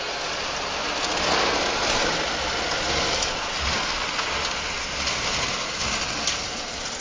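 Tractor-pulled bale processor running, its spinning beaters shredding a round hay bale and throwing the hay out in a windrow: a steady dense noise over the low rumble of the John Deere tractor's engine.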